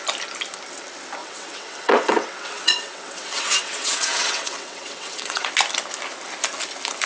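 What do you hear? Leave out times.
Silicone spatula stirring cake mix and milk into batter in a glass bowl: soft scraping with scattered light taps against the glass.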